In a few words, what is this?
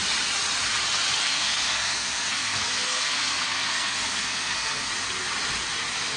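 frying food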